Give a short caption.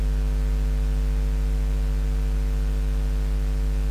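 Steady electrical mains hum picked up by the recording: a low buzz with several higher tones stacked over it, and a faint hiss.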